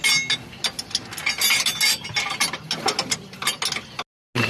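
Irregular run of sharp metallic clicks and clinks as spanners and valve parts knock together while a tractor's hydraulic spool valve block is worked on by hand. The sound breaks off briefly about four seconds in.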